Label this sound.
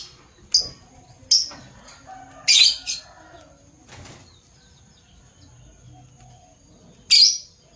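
lovebird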